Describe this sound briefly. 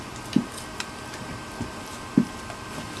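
A Great Dane at play: scattered soft thuds and sharp clicks.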